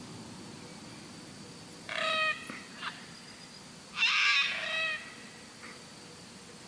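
Sulphur-crested cockatoo calling: one call a little over one and a half seconds in and a short note, then a louder call about four seconds in, followed by a softer one.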